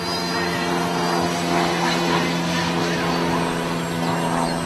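A steady low mechanical hum at one unchanging pitch, with faint voices in the background.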